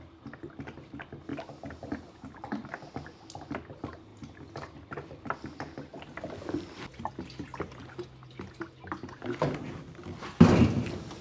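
Liquid cutting-fluid concentrate pouring from a plastic 5-gallon bucket's spout onto steel slats and into a steel water tray, spattering in many small irregular splashes. A louder bump near the end as the bucket is tipped back upright.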